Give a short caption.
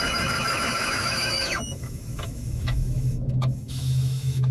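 A valve seat machine's spindle spins a three-angle cutter into a valve seat of a John Deere 6068 cast-iron head, giving a steady whirring cut with a fast rhythmic chatter.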